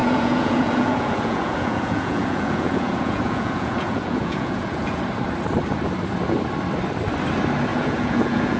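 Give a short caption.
Tractor engine running under steady load while the MeriPeat HK-16.5 milled-peat loader's pickup and belt conveyor work, giving a continuous mechanical drone.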